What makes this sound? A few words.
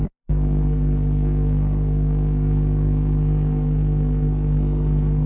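septic truck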